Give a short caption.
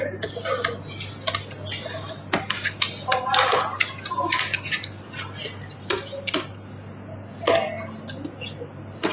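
Typing on a computer keyboard: irregular runs of keystrokes broken by short pauses, over a steady low hum.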